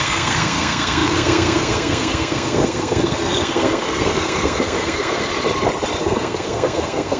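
Motorbike running along a road: steady engine hum under rumbling road and wind noise, with irregular knocks and bumps throughout.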